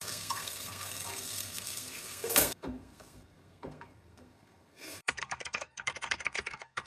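Water running from a kitchen tap into a stainless-steel sink during dishwashing, a steady splashing that ends with a louder gush. Later comes a quick run of short scratchy strokes, followed by people talking near the end.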